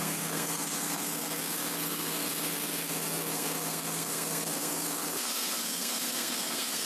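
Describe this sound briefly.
High-pressure washer spraying water, a steady loud hiss.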